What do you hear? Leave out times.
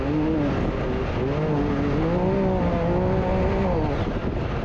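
Can-Am Maverick X3's turbocharged three-cylinder engine heard from the cockpit at racing pace, its revs climbing and dropping again and again as the driver accelerates and lifts through the turns of a dirt track. A steady rush of wind and dirt noise runs underneath.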